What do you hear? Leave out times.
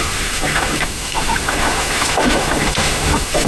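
Ambience on a small fishing boat at sea: a steady low rumble of wind and water against the hull, with a faint steady hum and a few scattered light knocks.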